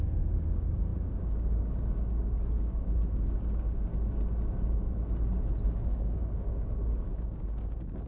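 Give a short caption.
Steady low road and engine rumble of a camper van cruising on an expressway, heard inside the cabin.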